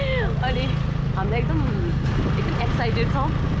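A small motorbike engine runs steadily while riding, with women's voices talking over it.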